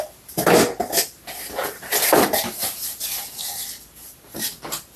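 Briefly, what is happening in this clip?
Strips of corrugated cardboard being handled, slid and set down on a wooden table.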